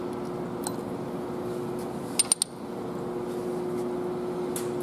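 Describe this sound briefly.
Scattered light metallic clinks, some in quick pairs, as steel valve crossheads and other parts are handled and set on an ISX cylinder head. A steady hum with one held tone runs underneath.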